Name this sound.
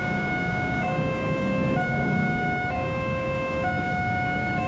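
level crossing alarm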